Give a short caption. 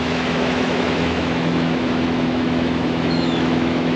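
Motorboat engine running steadily while the boat cruises, with a steady rushing noise underneath.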